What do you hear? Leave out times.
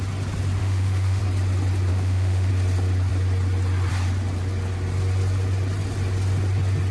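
Honda Prelude's four-cylinder engine and road noise heard from inside the cabin while driving at a steady speed.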